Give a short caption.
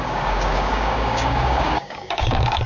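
Close handling noise of a bottle being moved right by the microphone: several sharp knocks and rustles.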